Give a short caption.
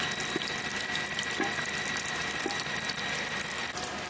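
Steady splashing water noise, thick with small ticks, like running water or rain on surfaces.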